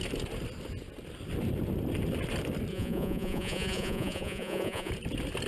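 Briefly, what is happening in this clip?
Downhill mountain bike tyres rumbling over a dry dirt trail, with the bike rattling over bumps and wind buffeting the microphone at speed.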